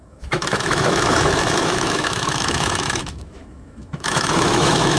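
Domestic sewing machine stitching a seam through layered fabric: it runs for about three seconds, stops for about a second, then runs again.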